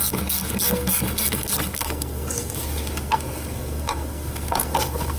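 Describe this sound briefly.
Ratchet with an 8 mm socket clicking in fast runs as it loosens the worm-gear hose clamps on the engine's air intake tube.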